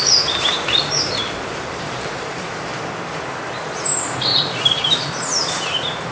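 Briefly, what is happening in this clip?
Small birds chirping, short high calls in two spells.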